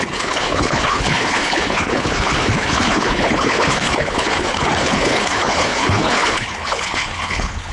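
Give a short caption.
A large hooked trout thrashing and splashing at the surface of a shallow stream as it is fought and landed, over the running stream. The splashing is loud and busy.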